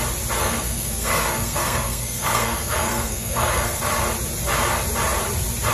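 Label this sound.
steam locomotive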